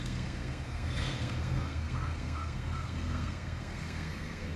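Steady low rumble of a motor vehicle engine running, with a row of four faint short beeps about halfway through.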